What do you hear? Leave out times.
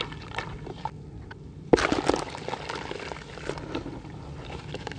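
Hands crushing and crumbling a wet, gritty dried clay lump in a bucket of muddy water: irregular crunching and grinding mixed with splashing and sloshing.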